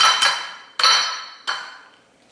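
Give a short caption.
Eggs tapped and broken against a ceramic bowl, with sharp, ringing clinks.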